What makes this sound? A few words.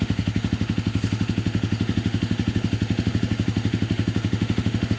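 motorcycle engine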